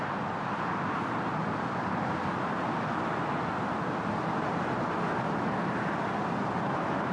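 Diesel engines of a mobile crane and a crawler crane running steadily while lifting a widebeam canal boat: a continuous, even drone with no distinct knocks or changes.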